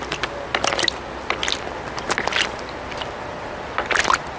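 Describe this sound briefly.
Eurasian blackbird bathing in a shallow birdbath: quick bouts of splashing as it flicks water with its wings.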